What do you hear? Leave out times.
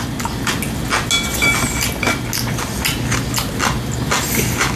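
Eating at the table: chewing, with many small clicks of a spoon and chopsticks against ceramic bowls.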